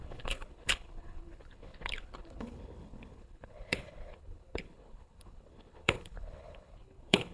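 Close-up eating sounds: a metal fork clicking and scraping on a ceramic plate as chow mein noodles are twirled, mixed with wet chewing, in sharp irregular clicks.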